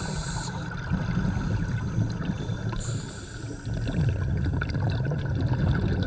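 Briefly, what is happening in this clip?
Scuba regulator breathing heard underwater.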